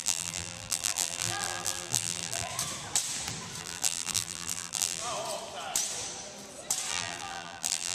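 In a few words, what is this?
jump rope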